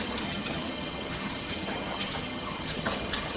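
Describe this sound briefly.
Metal tags on a dog's collar jingling in many quick, irregular clinks as a dog moves about in play.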